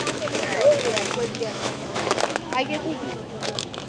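Indistinct chatter of a crowded grocery store, with scattered clicks and crinkles of plastic and foil packaging being handled.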